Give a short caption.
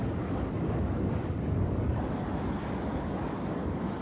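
Steady rushing roar of a blowing-out oil-field well, the jet from the wellhead mixed with the spray of high-volume water cannons cooling it.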